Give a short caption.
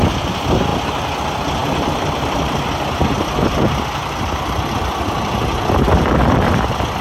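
Cummins X15 diesel in a Kenworth T680 semi tractor idling steadily, with gusts of wind buffeting the microphone now and then.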